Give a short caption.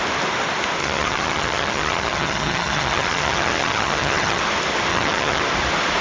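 Heavy rain pouring steadily onto leaves and a flooded paved yard, with a few brief soft low thumps now and then.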